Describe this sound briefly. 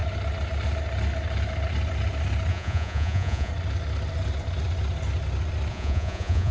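Suzuki Inazuma 1200's inline-four idling steadily through a Yoshimura titanium full exhaust.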